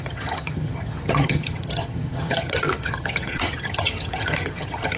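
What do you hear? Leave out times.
Doberman chewing raw chicken and organ meat from a bowl: wet chewing with irregular sharp crunches and clicks.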